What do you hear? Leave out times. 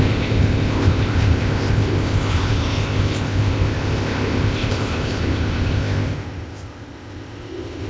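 Empty autorack freight cars rolling past at track side: a steady rumble of steel wheels on rail with car-body rattle.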